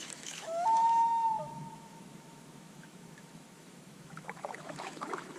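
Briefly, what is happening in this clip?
Water trickling and lapping against a fishing kayak's hull.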